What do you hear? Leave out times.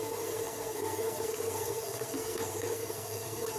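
Stand mixer motor running steadily while its flat beater creams butter in a stainless steel bowl, with a few light clicks.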